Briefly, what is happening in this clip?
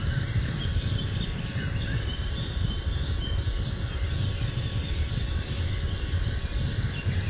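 Outdoor webcam ambience: a steady low rumble with faint, scattered bird chirps and a thin, constant high whine.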